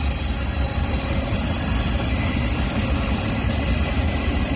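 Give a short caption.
CN freight train of tank cars rolling past, a steady rumble of steel wheels on the rails.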